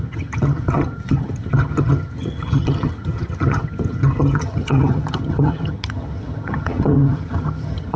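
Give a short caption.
Stone pestle crushing and grinding roasted tomatoes and chiles in a volcanic-stone molcajete: wet crushing with irregular knocks of stone on stone, a few sharper knocks standing out.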